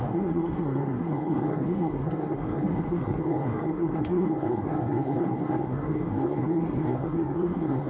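Steady in-flight cabin noise of a Boeing 737-800 heard from a window seat over the wing: the CFM56-7B turbofan engines' drone mixed with the rush of airflow, carrying a faint steady high tone.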